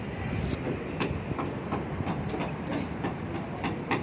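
Building-site background noise: a steady rumble with scattered faint knocks.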